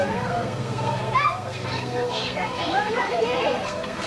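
Several young children chattering and calling out while they play, with no clear words. A steady low hum runs beneath them and stops about three seconds in.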